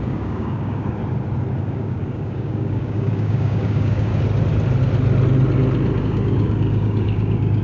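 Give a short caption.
Road traffic passing close by on a highway.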